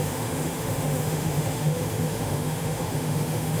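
Coffee roaster's cooling tray running: a blower draws air through the freshly roasted beans while the stirring arms turn them, a steady mechanical hum with a few constant tones.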